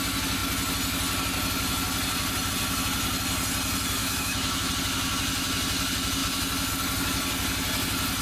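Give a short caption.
Vertical bandsaw mill running steadily while ripping soft albasia wood into boards.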